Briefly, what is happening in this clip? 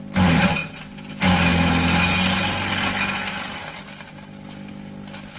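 Kelani Kompostha KK100 compost chopper, driven by an electric motor, shredding gliricidia branches.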